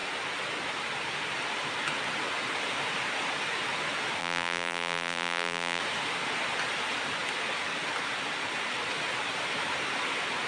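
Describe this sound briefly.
Aluminium pot of vegetable soup at a rolling boil, bubbling steadily.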